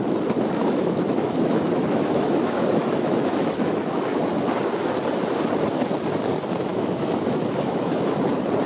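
Car driving at speed: a steady rush of wind on the microphone mixed with road noise.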